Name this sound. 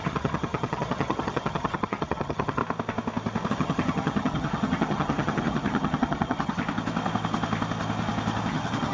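helicopter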